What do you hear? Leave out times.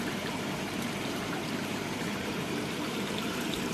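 Steady running water in a koi pond, pouring and trickling without a break, with a faint steady hum underneath.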